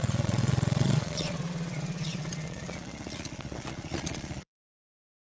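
Small motorcycle engine running at low speed with a steady low putter, dropping in level about a second in, with faint clatters. The sound cuts off abruptly about four and a half seconds in.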